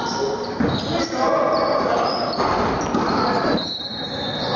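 Basketball play on a hardwood gym court: sneakers squeaking in many short, high chirps, with the ball bouncing.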